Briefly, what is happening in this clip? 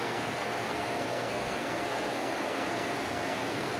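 PDQ ProTouch automatic car wash machinery running: a loud, even rush with a steady whine through it, unbroken throughout.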